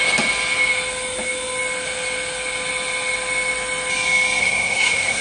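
Automatic hot air welding machine running, its hot air gun blower giving a steady whine over a hiss of air as the machine welds automatically. A single click about half a second in.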